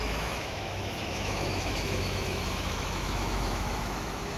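Double-decker diesel coach driving slowly past and pulling away, its engine a steady low rumble.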